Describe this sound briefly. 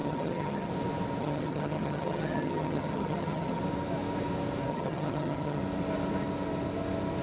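Interior of a 1994 TMC RTS transit bus running at steady speed: its Detroit Diesel Series 50 engine and drivetrain make an even drone with a steady high whine over road noise. There are a couple of faint clicks or rattles.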